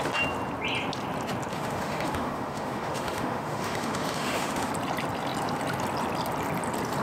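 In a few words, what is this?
pouring water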